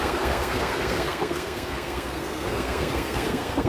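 Violent tornado wind buffeting a phone's microphone: a loud, steady rushing roar with no break.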